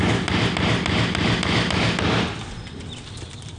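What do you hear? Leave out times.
Hammer driving 1.5-inch flathead nails through a new plastic garage door weather strip into the door jamb.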